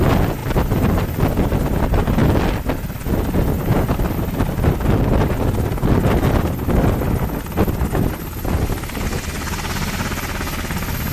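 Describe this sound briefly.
UH-60 Black Hawk helicopter, its twin turboshaft engines and main rotor running loud.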